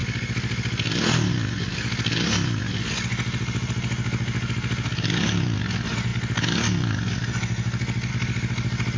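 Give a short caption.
Bajaj Dominar 400's single-cylinder engine idling steadily through its twin-outlet exhaust.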